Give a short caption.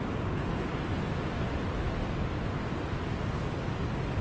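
Ocean surf washing up over a sand beach: a steady rushing noise with wind rumbling on the microphone.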